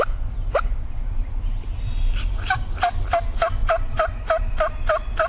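Turkey yelping: a regular series of about a dozen yelps, about three a second, starting about two seconds in. Two short rising call notes come near the start, and a steady low rumble runs underneath.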